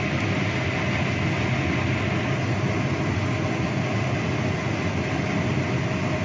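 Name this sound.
range hood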